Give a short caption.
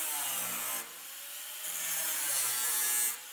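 Angle grinder with a thin cut-off wheel cutting sheet steel. The motor's whine sags in pitch each time the wheel bites into the metal and climbs back between passes, over a harsh grinding hiss.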